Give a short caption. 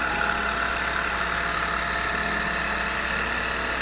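Electric jigsaw running steadily as it cuts a curve through a thin wooden panel.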